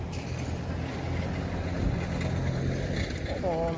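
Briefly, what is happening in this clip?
Roadside traffic: cars passing on a paved road, the sound swelling as vehicles go by over a steady low rumble.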